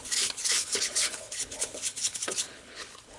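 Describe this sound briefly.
Rapid scrubbing strokes on the engine around the oil seal seat, washing off grime with white spirit, in bursts broken by short pauses.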